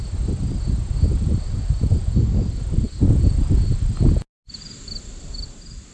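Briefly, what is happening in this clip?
A summer insect chorus.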